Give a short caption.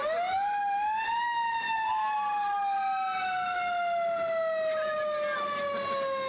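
Fire engine siren sounding loudly inside the cab.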